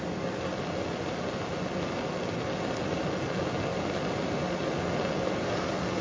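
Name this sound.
room tone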